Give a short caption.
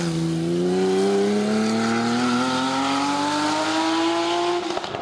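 Porsche 911 rally car's air-cooled flat-six engine, loud and close.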